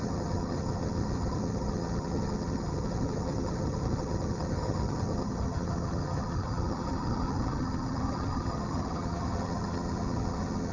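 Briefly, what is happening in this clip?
DJI Phantom quadcopter's electric motors and propellers buzzing steadily, heard from a GoPro mounted on the drone itself, the pitch shifting slightly now and then as it manoeuvres.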